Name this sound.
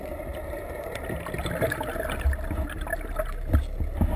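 water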